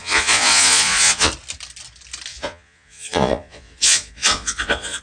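Rustling and crinkling of food packaging as a clear plastic fruit container and a paper-wrapped sandwich are handled, then a few sharp clicks and snaps in the second half, the loudest about halfway through.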